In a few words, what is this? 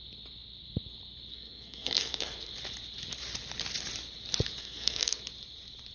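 plastic bag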